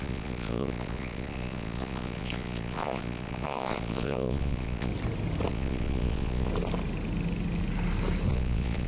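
Recumbent trike rolling along a concrete path: a steady low rumble from the wheels and frame, with a few short knocks and rattles over bumps, the loudest two about two and a half and three and a half seconds in.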